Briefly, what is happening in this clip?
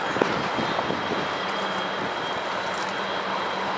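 Steady rush of wind and rippling floodwater over a submerged riverside walkway.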